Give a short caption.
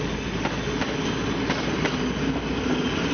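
PKP SU45 diesel locomotive with a Fiat engine approaching and passing at speed, its engine running steadily.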